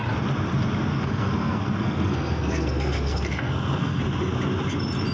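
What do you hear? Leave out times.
Caterpillar hydraulic excavator's diesel engine running steadily under working load.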